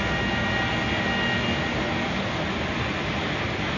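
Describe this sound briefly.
Automatic car wash machinery running.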